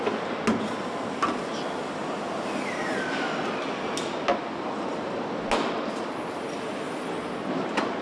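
Car assembly line noise: a steady hum of factory machinery broken by several sharp metallic clanks, the loudest about five and a half seconds in, and a brief falling squeal about two and a half seconds in.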